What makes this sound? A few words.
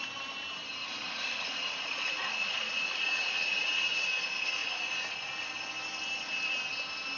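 RC boat motor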